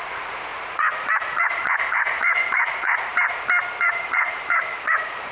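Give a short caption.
A turkey call worked by the hunter, making hen yelps.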